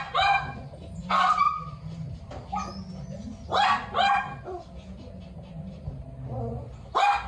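Small dog giving short, sharp barks, mostly in quick pairs, about seven in all with pauses between.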